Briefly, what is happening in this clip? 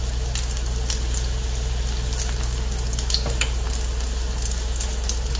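A bean sprout and shrimp omelette frying in oil in a frying pan.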